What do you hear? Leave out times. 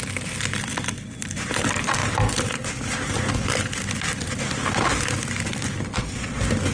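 Dry, dusty sand-and-cement chunks crumbled and crushed by hand: gritty crunching and crackling in irregular bursts as the pieces break apart and fall as powder.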